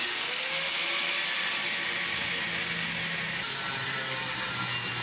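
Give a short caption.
Angle grinder's thin abrasive disc cutting into steel held in a bench vise.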